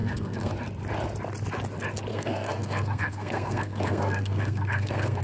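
Three-month-old Labrador retriever puppy making quick, short panting and whimpering sounds, with scattered sharp clicks and scuffs.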